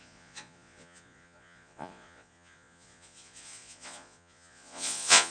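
Metal tongs and a disposable aluminium foil pan being handled at an offset smoker's grate as a rib roast is lifted off into the pan. Scattered clicks and knocks, then a louder clatter about five seconds in.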